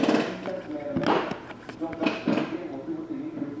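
Foil wrapper of a trading-card pack crinkling and tearing as it is ripped open by hand, in three short bursts, with the cards inside being slid apart.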